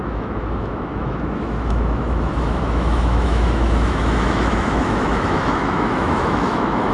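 Steady rush of river water close to the microphone, with a low rumble of wind on the microphone that strengthens about two seconds in.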